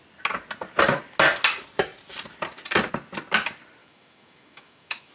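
Electric tortilla press being closed and pushed down on a ball of dough: a run of knocks and clacks over the first four seconds, loudest about one and a half seconds in, then a few light clicks.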